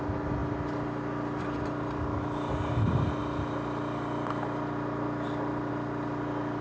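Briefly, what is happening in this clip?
A steady engine hum.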